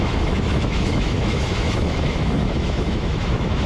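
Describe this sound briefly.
Mumbai suburban EMU local trains running side by side: a steady rumble and rattle of wheels on rails, heard from aboard one of them.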